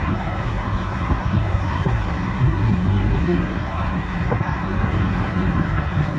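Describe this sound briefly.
Diesel engine of a 2002 John Deere 410G backhoe loader running while the backhoe boom and bucket are worked.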